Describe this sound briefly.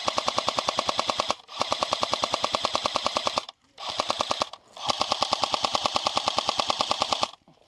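Electric airsoft light machine gun firing long full-auto bursts: a rapid, even clatter of shots.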